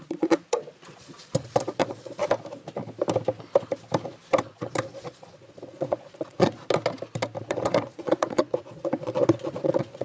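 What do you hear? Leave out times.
Tongue-and-groove pliers and a screwdriver working the old black ABS shower drain fitting, making rapid irregular clicks, taps and scrapes of metal on plastic as the drain is worked loose, over a steady low hum.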